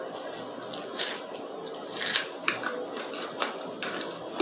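Close-up eating sounds: spaghetti being slurped and chewed, with small clicks and scrapes of a fork against the plate, in a string of short, irregular bursts.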